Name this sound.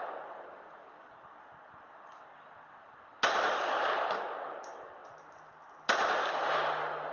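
pistol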